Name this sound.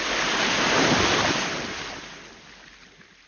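ocean waves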